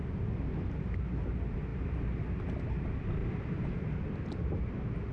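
Log flume boat gliding along its water-filled trough, a steady low rumble of water and hull with no clear rhythm.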